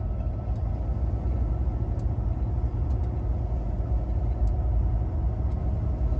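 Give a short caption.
Semi-truck's diesel engine and tyres droning steadily inside the cab as the truck drives on.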